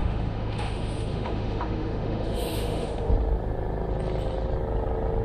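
Snowblower's small gas engine running steadily, a constant drone with a low hum.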